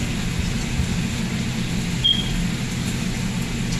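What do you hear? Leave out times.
Bacon strips, still pink and early in cooking, sizzling steadily in a stainless-steel skillet.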